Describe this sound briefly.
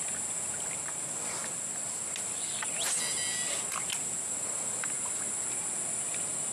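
Steady high-pitched drone of an insect chorus, unchanging throughout.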